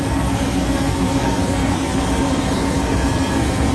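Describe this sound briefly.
Mori Seiki ZL-35MC CNC lathe running with its chuck spinning.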